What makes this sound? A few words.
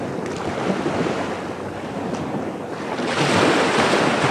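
ocean waves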